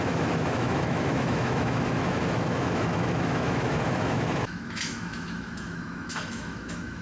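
A steady low hum and rush of ship machinery and wind on deck. It cuts off suddenly about two-thirds in, giving way to a quieter room with a steady fan hum and several sharp clacks of okey tiles being played.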